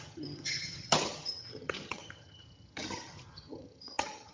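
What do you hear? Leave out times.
Badminton rackets hitting a shuttlecock back and forth in a quick rally.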